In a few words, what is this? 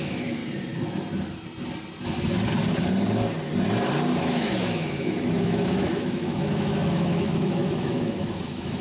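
V8 engine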